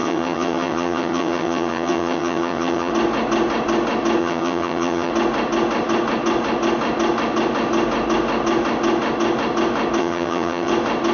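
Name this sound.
winding machine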